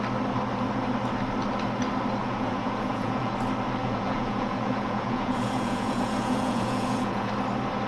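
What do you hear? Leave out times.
Monarch engine lathe running with the spindle turning, a steady drone holding several constant pitches from its gear train.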